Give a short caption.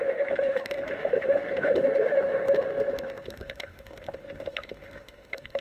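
Muffled underwater water sounds through a waterproof camera housing.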